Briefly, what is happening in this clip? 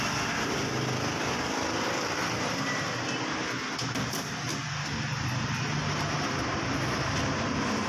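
Steady motor-vehicle engine and traffic noise with no power window motor whine standing out, and a few short metallic clinks of parts being handled on the workbench.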